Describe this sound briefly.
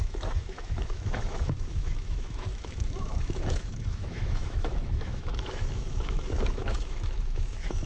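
A bicycle rattling and clattering over a bumpy dirt trail as it is ridden, with a steady stream of knocks from the bike and tyres on the ground over a low rumble.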